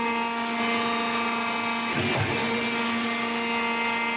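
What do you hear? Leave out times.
Electric concrete pump running, its motor-driven hydraulic pump giving a steady whine.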